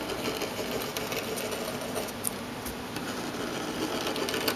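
Pilot FriXion 0.7 mm erasable gel pen writing continuous wavy lines on paper: the tip rubbing steadily across the sheet, with a couple of faint ticks about halfway through.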